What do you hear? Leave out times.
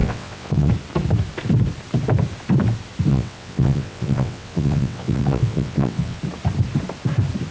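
Boots walking on a wooden boardwalk.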